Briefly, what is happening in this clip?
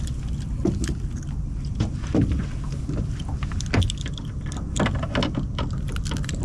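Scattered knocks and clicks of gear being handled on a small fishing boat, over a steady low rumble.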